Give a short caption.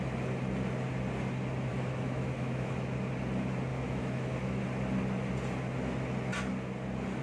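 Motor-driven bamboo satay-skewer slicing and planing machine running with a steady hum.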